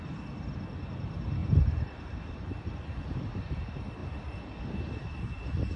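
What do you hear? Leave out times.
Distant light general-aviation aircraft engine droning as the plane takes off, with wind gusting on the microphone.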